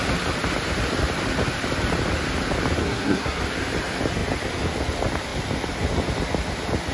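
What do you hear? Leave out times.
A 2001 Lasko 3733 box fan running, a steady, loud rush of air whose blast buffets the microphone with a low rumble. The fan runs smoothly, like new.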